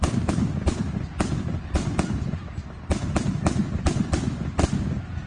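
Fireworks display: a rapid, irregular series of sharp bangs from shells launching and bursting, a couple or more each second, over a steady low rumble, with a short lull about three seconds in.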